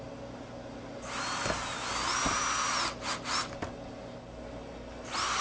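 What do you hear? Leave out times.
Power drill driving quarter-inch hex-head screws that hold a refrigerator door gasket.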